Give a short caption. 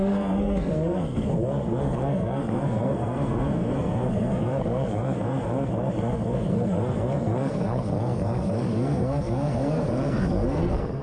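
1990 Kawasaki JS550SX stand-up jet ski's two-stroke twin running hard through its Coffman half-pipe exhaust.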